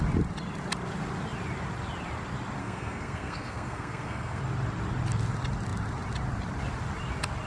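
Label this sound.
traffic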